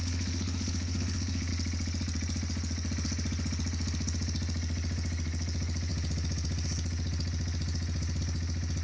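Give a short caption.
Benelli Motobi 200's single-cylinder fuel-injected engine idling steadily.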